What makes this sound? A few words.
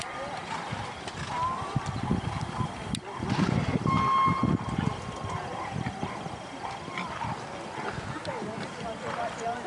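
horse hooves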